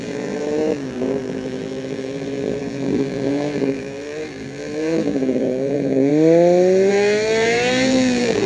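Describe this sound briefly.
Snowmobile engine revving up and down as the throttle is worked through deep snow, with many rising and falling surges.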